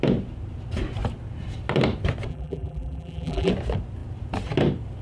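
Small metal cat-food cans set down one by one on a hard tabletop: several light knocks and clinks at irregular intervals.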